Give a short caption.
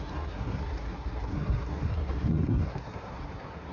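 Wind rumbling on the microphone.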